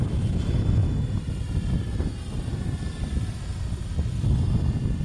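Electric GAUI Hurricane 550 radio-controlled helicopter flying some way off. Its rotor and motor whine slowly rises and falls in pitch as it manoeuvres, over a steady low rumble.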